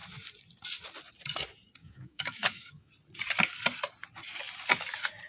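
Wet cement mortar being scraped and smoothed over a concrete ornament mould: several irregular, gritty scraping strokes.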